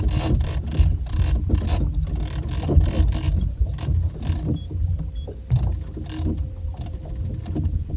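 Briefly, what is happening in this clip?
Fishing reel being cranked hard in bursts during a fight with a big fish, its gears and clicker ticking rapidly, over a steady low rumble.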